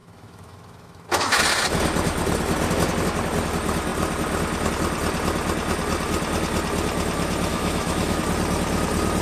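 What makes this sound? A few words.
car engine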